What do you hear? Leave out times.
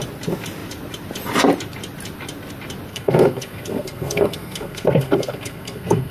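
A Junghans wall clock's balance-wheel movement ticking rapidly and steadily, running again after the repair. Over it come louder, irregular metallic clicks and knocks from a nut driver and pliers fitting the hand nut.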